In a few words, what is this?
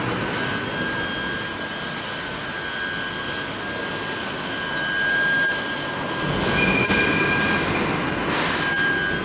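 machinery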